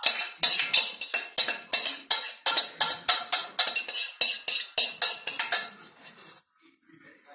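A metal spoon scraping and clinking against the inside of a stainless steel saucepan, about three strokes a second, as the last of a thick sugar syrup is scraped out. It stops about six and a half seconds in.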